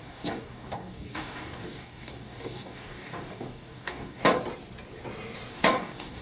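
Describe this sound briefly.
Light metallic clicks and ticks of a small hand tool working at a metal collar on a shade roller's coiled spring, probing for the collar's hole and seating its screw. A few sharper clicks stand out.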